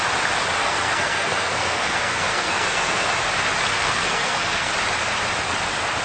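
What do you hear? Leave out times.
Muddy flash-flood water rushing and churning across a road in a steady, continuous rush.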